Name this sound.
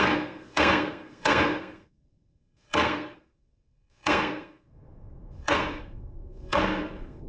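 gavel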